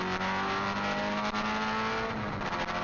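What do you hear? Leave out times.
Opel Astra rally car's engine heard from inside the cabin, driven hard on a special stage: loud, its pitch climbing under acceleration and dropping back at each lift-off and gear change, many times over.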